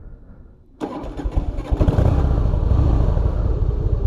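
Harley-Davidson Heritage Softail V-twin being started: a brief crank, then the engine catches about a second in and settles into a steady idle. The owner finds the idle set too low, with the engine perhaps not yet fully warm.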